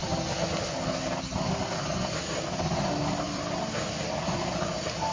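Handheld butane blowtorch flame burning with a steady rushing rumble over a wok of stir-fried shrimp and vegetables, torching the food for a smoky fire flavour, with the pan sizzling beneath.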